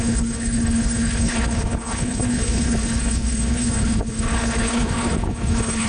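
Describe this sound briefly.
The six electric motors and propellers of a DJI F550 hexacopter humming, close up, with wind buffeting the microphone.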